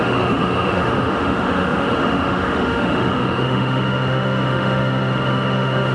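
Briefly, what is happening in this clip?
Rotax 912 flat-four engine and propeller of a BushCaddy R-80 floatplane, heard from inside the cockpit, running steadily on a low approach over water.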